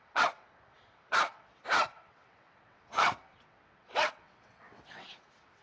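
Yorkshire terrier barking in play: six short, sharp barks over about five seconds, followed by a fainter, longer sound near the end.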